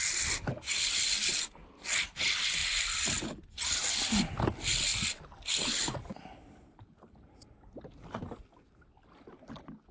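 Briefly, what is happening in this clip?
Spinning reel's drag buzzing in short bursts as a hooked tuna takes line.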